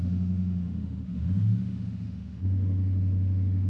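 Pickup truck engine idling, heard from inside the cab, with a brief slight rise in revs around the middle of the clip.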